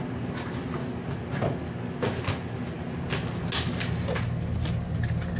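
Food and containers being handled and taken out of a refrigerator: scattered light knocks and clatters, the loudest about three and a half seconds in, over a low steady hum.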